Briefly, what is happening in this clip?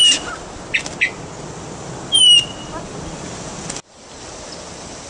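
Small songbird held in the hand, calling.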